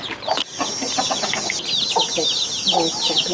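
A brood of chicks peeping rapidly and continuously in short, high, falling chirps, with a mother hen giving a few low clucks in the second half.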